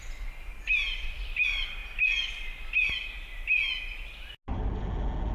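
Bird calls: a short chirp repeated about six times, roughly two-thirds of a second apart, each a quick falling whistle that settles on a steady note. After a brief break it gives way to a steady low background hum and hiss.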